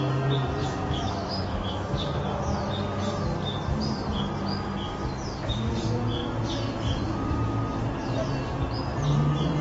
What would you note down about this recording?
karaoke, Birds singing, Group of elderly people singing, Traffic Sound, Zoom H4n +Rode NT4